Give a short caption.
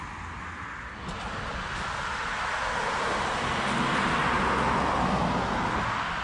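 A car driving past on the road.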